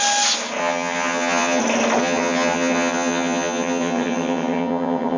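A short blast of compressed air hissing with a faint whistle, cutting off about half a second in, followed by a motor-driven machine running with a steady hum.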